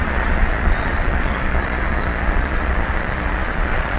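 Steady rushing wind over open sea, with a low rumble from the wind buffeting the microphone.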